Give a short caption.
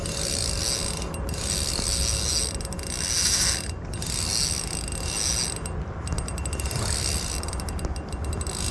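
Daiwa Certate spinning reel being cranked steadily, its gears and line roller whirring as a hooked fish is played in, over a low continuous rumble.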